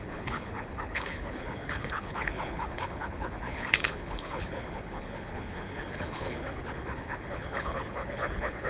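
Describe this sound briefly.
A dog panting fast and steadily close to the microphone.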